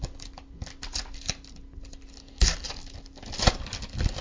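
A foil pack of Select basketball cards torn open by hand. The wrapper crinkles and crackles in a run of short, irregular rips, with the two loudest tears a little past halfway and about three-quarters of the way through.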